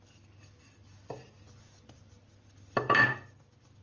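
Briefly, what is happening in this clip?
A wooden rolling pin rolling out a small ball of dough on a counter: soft rolling and rubbing, broken by three short knocks.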